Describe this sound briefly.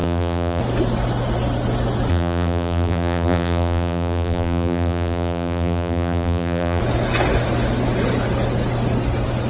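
Backyard swimming-pool ambience: water trickling and splashing over a steady low hum, with a few short faint clicks.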